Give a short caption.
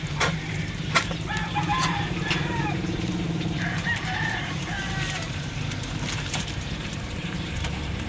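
Roosters crowing repeatedly in the background, about six calls, with chicken clucking, over a steady low hum.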